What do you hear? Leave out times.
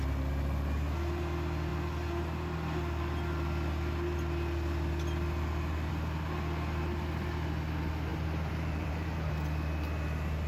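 Track loader's diesel engine running steadily with a deep, loud drone, and a higher whining note that comes and goes above it.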